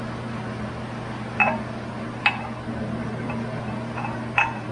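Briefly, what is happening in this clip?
A steady low electrical hum.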